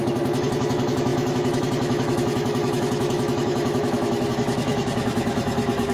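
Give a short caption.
45 PS Lanz Bulldog tractor's single-cylinder, two-stroke hot-bulb engine running at a slow idle, with its characteristic even pop-pop firing beat.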